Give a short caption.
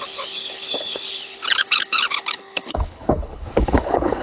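Electric sander running on a wood slab, a steady whine over a bright hiss.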